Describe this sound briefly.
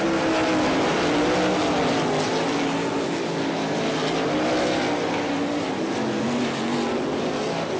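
A pack of 305 Racesaver winged sprint cars racing, several 305-cubic-inch V8 engines running hard at once, their pitches rising and falling in overlapping waves as the cars lap.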